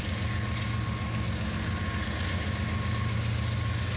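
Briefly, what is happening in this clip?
Approaching Norfolk Southern double-stack freight led by GE diesel locomotives (two ES44DCs and an ex-Conrail C40-8W), running with a steady deep engine drone.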